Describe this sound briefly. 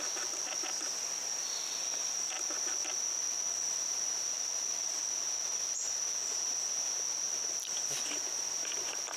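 A continuous high-pitched insect trill holds steady throughout, with scattered short bird chip notes and several brief runs of rapid clicks.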